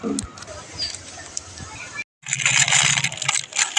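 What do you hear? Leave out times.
Clear cellophane wrapping crinkling and tearing as fingers peel it off a strip of firecrackers.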